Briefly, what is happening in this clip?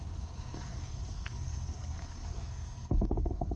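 Kayak paddling on calm water.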